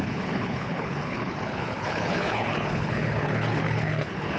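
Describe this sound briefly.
Handheld electric power tools at work on metal.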